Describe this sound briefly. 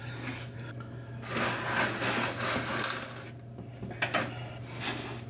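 Scattered metal clinks, knocks and scrapes as the oil filter and the oil pan of a 1994 Saab 9000 are worked loose by hand and lowered.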